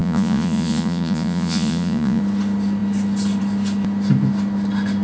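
Steady low electrical hum with faint rustling, and two brief low sounds near the end.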